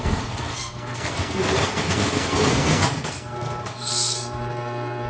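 Clear plastic packaging crinkling and rustling as a bag is handled and pulled out of it, then a short hissing swish about three and a half seconds in.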